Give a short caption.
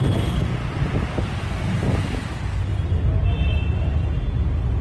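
Dense city road traffic: engines and tyres running steadily, with vehicle horns tooting several times.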